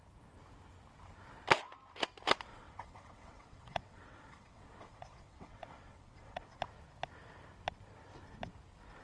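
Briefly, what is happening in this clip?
Foam blaster firing.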